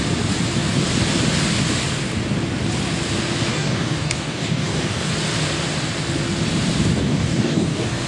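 Wind buffeting the microphone over the steady rush of the sea, with a faint steady hum in the middle.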